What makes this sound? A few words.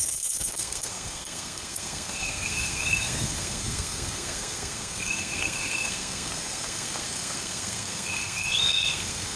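parachute canopy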